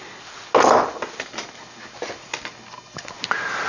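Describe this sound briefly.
Handling noises of a compound bow and hand tools at a workbench.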